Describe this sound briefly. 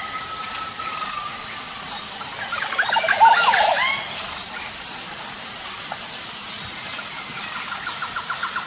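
Forest ambience fading in: a steady high-pitched drone with short chirps repeated at even spacing, under bird trills and calls that glide up and down.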